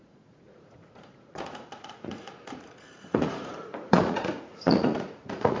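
Footsteps thudding on carpeted stairs, starting about one and a half seconds in at roughly one step every three-quarters of a second and growing louder.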